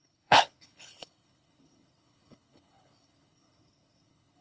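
A single short knock about half a second in as a firecracker box is set down on the ground, with a fainter knock just after. Under it, a faint steady high-pitched insect drone.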